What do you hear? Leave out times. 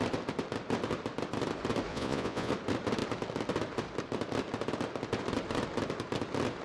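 Fireworks display.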